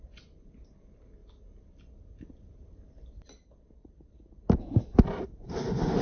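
Two sharp clinks of tableware against dishes about four and a half seconds in, followed by a brief scrape as a metal fork spears apple slices on a small ceramic plate. Before that there are only a few faint light clicks.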